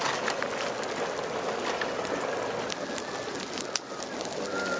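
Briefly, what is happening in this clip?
Open fire of sticks and dry leaves burning hard, with a steady stream of crackles and pops.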